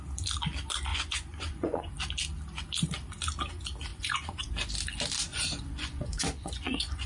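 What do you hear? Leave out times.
Close-up chewing of rice and fried fish eaten by hand, with wet mouth clicks and occasional crunches of raw onion.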